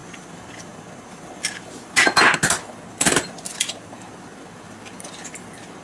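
Hen's eggs being cracked and their shells pulled apart by hand to separate yolks from whites: a few sharp cracks and taps between about one and a half and three and a half seconds in, the loudest about two seconds in, with quiet between.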